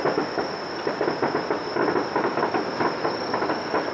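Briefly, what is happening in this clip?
Aerial fireworks popping and crackling in a rapid, uneven run of small bangs.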